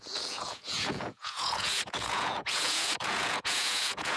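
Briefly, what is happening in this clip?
Handling noise on a camera's microphone as the camera is rubbed and pressed against skin.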